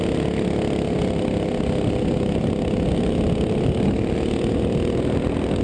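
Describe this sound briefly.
Onboard sound of a Box Stock clone kart's single-cylinder four-stroke engine racing, its pitch rising and falling with the throttle, with other kart engines running close by in the pack.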